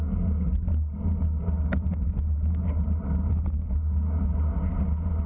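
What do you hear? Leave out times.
Steady, loud wind and road rumble on the microphone of an action camera carried along on a racing bicycle.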